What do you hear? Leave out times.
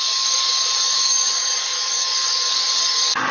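Electric heat gun blowing hot air over wet acrylic pour paint.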